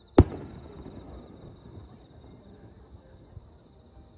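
An aerial firework shell bursting: a single sharp boom, followed by about a second of rumbling echo that fades away.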